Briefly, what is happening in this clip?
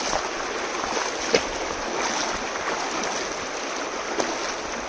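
River water rushing and splashing, with a steady rush broken by frequent irregular sloshes and splashes.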